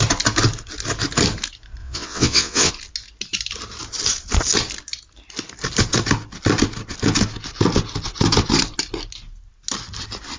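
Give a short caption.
Snap-off utility knife sawing and ripping through thick corrugated cardboard: irregular scraping and tearing strokes with sharp cracks, broken by short pauses. The cardboard is stiff and cuts with difficulty.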